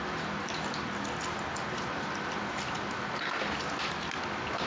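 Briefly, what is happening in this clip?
A cat eating raw chicken from an enamel plate.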